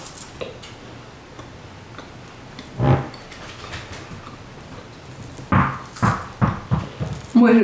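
A person chewing a chocolate-covered wafer bar: quiet chewing with small mouth clicks, one louder sound about three seconds in, then several short, sharp mouth smacks over the last two seconds. A brief voiced sound comes at the very end.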